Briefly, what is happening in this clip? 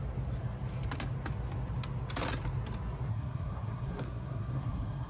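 Steady low hum of a Boeing 757's cabin air system while the plane sits at the gate during boarding.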